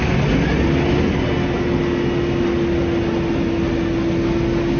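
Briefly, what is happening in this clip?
Diesel engines of a dump truck and a Caterpillar asphalt paver running under load.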